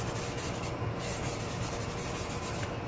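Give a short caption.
Pencil shading on drawing paper: a steady scratchy rasp of quick back-and-forth strokes.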